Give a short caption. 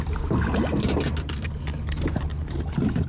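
Irregular clicks, knocks and rattles of a freshly caught speckled trout being handled and unhooked aboard a small boat, over a low steady hum.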